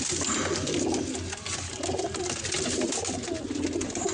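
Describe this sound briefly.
Madrasi pigeons cooing continuously, several voices overlapping in a low wavering burble, with occasional brief bumps.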